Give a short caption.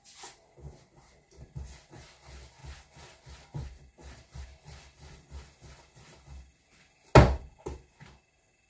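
Sourdough dough being kneaded by hand in a plastic bowl: soft, irregular squelching and slapping of the wet dough.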